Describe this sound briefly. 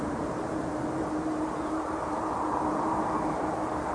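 Jet engines of a Boeing 767-300ER airliner on short final approach: a steady rumbling noise with a steady hum, growing gradually louder as the aircraft comes down toward the runway.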